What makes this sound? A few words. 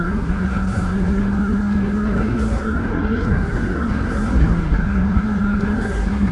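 car engine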